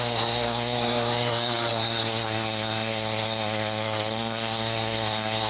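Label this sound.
chainsaw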